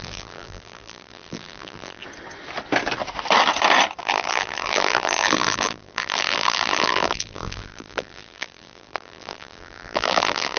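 Metal clicking and clinking in a few short bouts, the sound of guns and loose cartridges being handled between shots.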